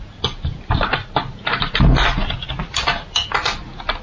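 Irregular light clicks and taps of an AR-15 pistol grip being handled and pressed onto the rifle's lower receiver, with a somewhat louder knock about two seconds in.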